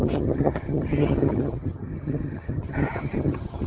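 Wind buffeting the microphone, an uneven low rumble, with a few small knocks and scrapes as a gloved hand handles rock and gravel.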